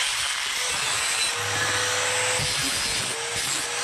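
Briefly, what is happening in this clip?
Angle grinder with a thin cutting disc cutting into a clothes iron's metal soleplate to make room for a larger heating element: loud grinding over the motor's steady whine.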